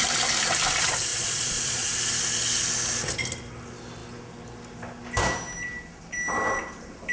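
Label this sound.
faucet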